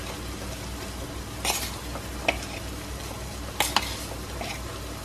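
A spoon clinking a few times against a tin of gravy powder and the saucepan as the powder is scooped into simmering sauce, over a low steady hum.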